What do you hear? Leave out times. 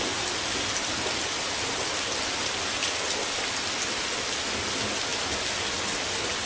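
Steady rain falling on pavement and shrubs, an even hiss.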